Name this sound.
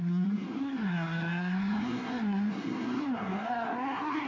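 sports car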